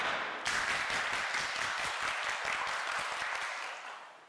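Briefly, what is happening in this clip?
Clapping and applause from a crowd, with thuds of feet on a wooden gym floor.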